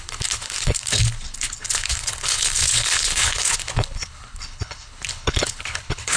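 Foil trading-card pack being torn open and crinkled by hand, then the cards slid out of the wrapper; the crinkling dies down about four seconds in. A single sharp knock near the end.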